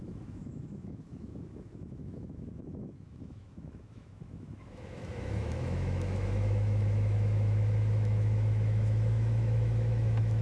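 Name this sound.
car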